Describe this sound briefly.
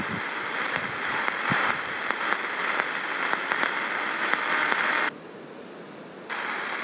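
Tecsun PL-600 receiver's speaker giving out AM static and hiss while it is tuned across the medium-wave and longwave bands.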